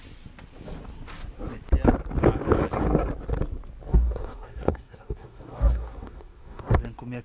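Handling noise of a camera being picked up, carried and set down: heavy low thumps and knocks, with footsteps, from about one and a half seconds in.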